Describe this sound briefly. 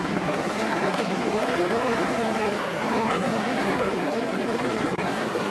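Sea King helicopter's turbine engines and main rotor running steadily as it flies low over the water and settles onto it, a dense continuous rotor and engine noise with a steady hum.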